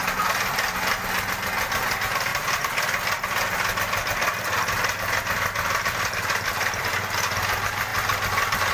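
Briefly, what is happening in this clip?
Small petrol engine of a tamping rammer running steadily, its foot pounding the gravel in a rapid, even stream of knocks. The rammer is running abnormally, which the uploader says leaves the compaction poor.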